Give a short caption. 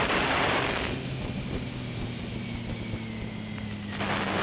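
Wind buffeting the microphone of a motorcycle rider's helmet camera at riding speed, swelling into two long loud gusts.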